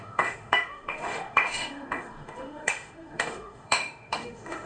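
A spoon clinking and scraping against a pan as fried besan paste is knocked out of it, about nine sharp ringing clinks at uneven intervals.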